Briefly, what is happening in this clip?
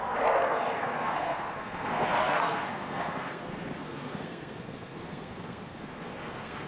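EF-18 Hornet fighter jet flying past, its two General Electric F404 engines making loud rushing jet noise.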